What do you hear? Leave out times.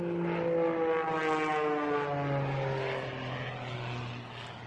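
Aerobatic propeller plane flying past.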